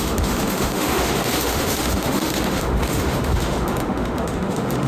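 Plastic packaging crinkling as a wrapped food packet is handled and turned over, with many small crackles.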